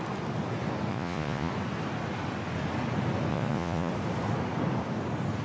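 Strong wind of a snowstorm blowing steadily, a low, even rushing with no let-up.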